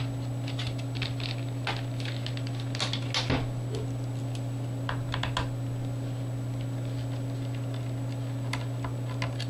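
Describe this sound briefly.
Scattered light clicks and ticks of a small precision screwdriver and tiny screws against a laptop's metal bottom panel as its screws are taken out, in irregular clusters, over a steady low hum.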